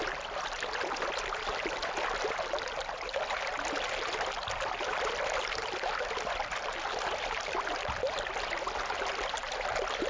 pure running water in a little river (center portugal)
Tallinn, Estonia, 10 October, 17:00